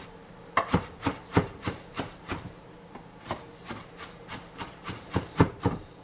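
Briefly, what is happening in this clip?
Kitchen knife chopping grated carrot on a wooden cutting board.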